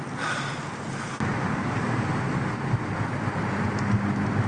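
Outdoor background noise with wind on the microphone. About one and a half seconds in, the level steps up and a steady low hum joins and holds.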